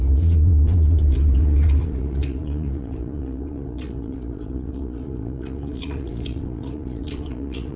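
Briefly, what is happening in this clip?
Close-up chewing of a soft filled bun: wet mouth clicks and smacks, irregular and frequent, over a steady low hum.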